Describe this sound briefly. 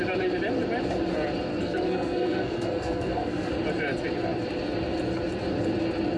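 Steady drone of an airliner flight simulator's cockpit sound, simulated engine and airflow noise in flight. Several steady hum tones hold unbroken throughout.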